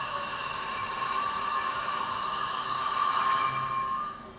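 Face mill on a milling machine facing off a block of cedar: a steady cutting noise with a high whine over it. It stops about four seconds in.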